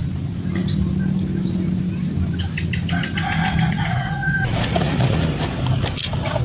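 A rooster crowing faintly: one drawn-out crow about two and a half seconds in. A few small bird chirps come before it, and there is a single sharp click near the end.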